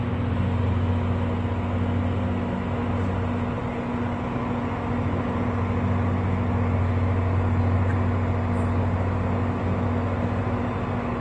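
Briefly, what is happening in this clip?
A steady low mechanical hum with a constant low tone and a faint hiss over it.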